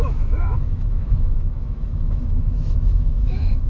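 Steady low rumble of a car driving slowly along a gravel road, heard from inside the cabin.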